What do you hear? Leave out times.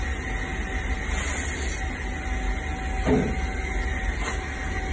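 Steady machine drone with hiss and two constant tones, from running body-shop equipment.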